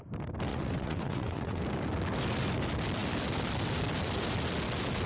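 Wind buffeting the microphone over the low rumble of a moving vehicle. The rush jumps louder and brighter about half a second in and then holds steady.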